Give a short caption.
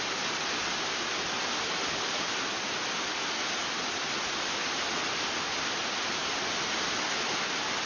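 Waterfall pouring over rock into a plunge pool: a steady, dense rush of water.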